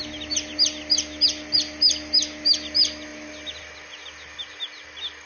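Newly hatched chicken chicks peeping: a quick run of short, high, falling chirps, about three a second and loudest in the first three seconds, then fewer and fainter ones.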